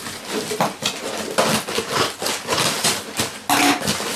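Cardboard packaging being cut and pulled open by hand: irregular rustling and scraping, with a louder, sharper noise a little before the end.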